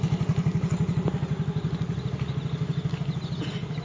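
A small engine idling, a loud, steady, rapid chugging of about ten beats a second.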